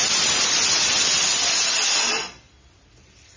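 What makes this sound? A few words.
hiss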